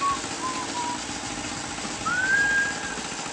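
Steady hum of a small portable generator engine running, with high whistled notes over it: a short run of falling notes at the start and one long rising, held note about halfway through.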